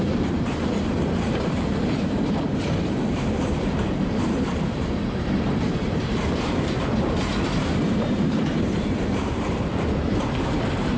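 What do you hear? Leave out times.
Freight cars rolling past close by: empty bulkhead flatcars.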